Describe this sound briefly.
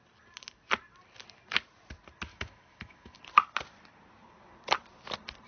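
Crunchy bead slime being squeezed and poked by hand, giving a scattered run of sharp crackles and clicks as the beads inside pop and shift.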